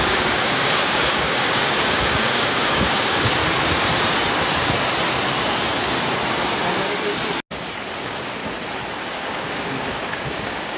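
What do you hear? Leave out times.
Flash floodwater rushing down a town street, a steady, dense noise of churning water.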